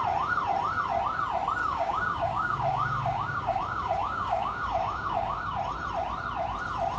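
Emergency vehicle siren in a fast yelp, its pitch sweeping up and down about two to three times a second, over a low traffic rumble.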